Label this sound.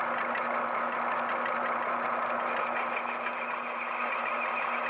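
lathe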